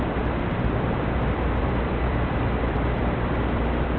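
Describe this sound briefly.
Loud, steady hiss from the analog FPV video link's audio channel as received and recorded at the goggles, with a low rumble underneath that comes and goes.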